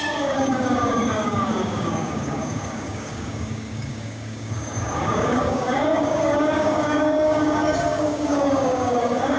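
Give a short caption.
Top Spin amusement ride running: its drive machinery whines in long tones that rise and fall in pitch as the gondola and arms speed up and slow down.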